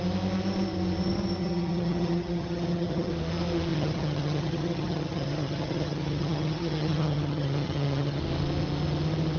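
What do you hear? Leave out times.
Motor and propeller of a radio-controlled model aircraft, heard close up from its onboard camera.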